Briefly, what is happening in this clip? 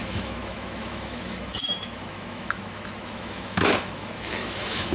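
Hands taking apart a DeWalt DCH273 cordless rotary hammer: irregular clicks, knocks and clinks of its plastic housing and metal parts against a wooden tabletop, busiest in the first two-thirds.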